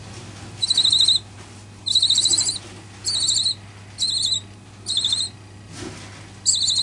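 Two-week-old barn owl chick calling: six short, high-pitched wavering chirrups, roughly one a second.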